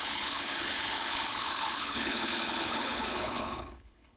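A small electric motor on a homemade rig spins a rewound treadmill DC motor armature with a steady whirring hum, and the sound drops away about four seconds in as the spin stops.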